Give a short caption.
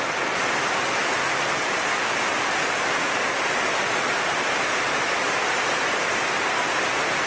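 Torrential downpour: heavy rain pouring onto the ground and roof in a steady, loud hiss.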